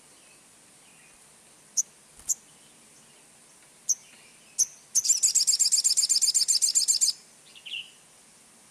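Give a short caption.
Caged male olive-backed sunbird singing.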